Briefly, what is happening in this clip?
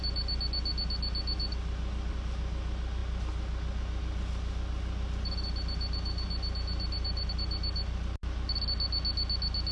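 Excavator diesel engine running steadily.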